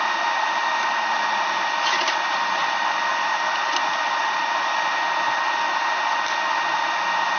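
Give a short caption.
Steady hum of a workshop fan, an even whir with a faint high tone, broken only by a few faint clicks.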